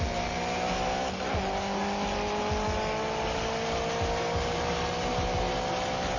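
Car engine at full throttle at freeway speed, its pitch climbing steadily, dropping once with a gear shift about one and a half seconds in, then climbing again. Heavy wind and road noise throughout.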